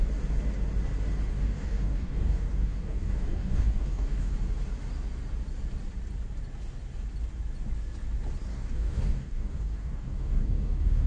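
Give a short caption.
A car driving, heard from inside the cabin: a steady low rumble of engine and tyres on the road.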